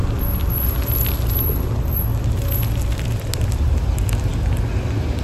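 Wind rumbling steadily on the phone's microphone, with scattered faint crackles and clicks.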